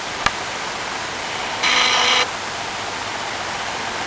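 A steady hiss of background noise with no clear source, broken by a single sharp click about half a second in and a brief faint pitched sound about two seconds in.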